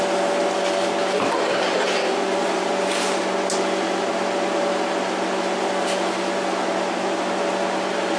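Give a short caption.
Arc welding on rusty steel tubing.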